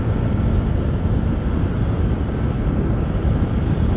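Steady rumble of wind buffeting the microphone, mixed with the engine of a 150 cc motorcycle cruising at road speed.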